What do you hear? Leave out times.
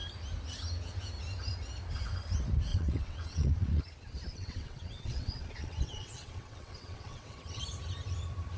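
Electric multiple-unit passenger train (Adelaide Metro A-City 4000 class) running past close by on ballasted track. The rumble of wheels and a traction-motor whine build up, and the whine falls in pitch as the train draws alongside.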